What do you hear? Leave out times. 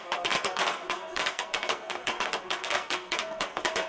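A firecracker string laid on the road going off in a rapid, irregular run of sharp bangs.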